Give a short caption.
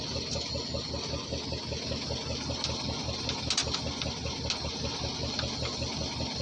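A boat's engine running steadily with an even, rapid pulse. A few sharp clicks and knocks stand out above it.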